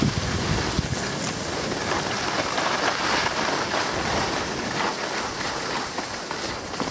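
Skis sliding and scraping over packed snow on a downhill run, a rough hiss that swells and fades as the skier turns, with wind buffeting the microphone.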